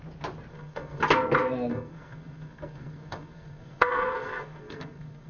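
Small sharp clicks of a wristwatch being handled and its buttons pressed while its timer is set, over a steady low hum. Short muttered voice sounds come about one and a half seconds in and again about four seconds in.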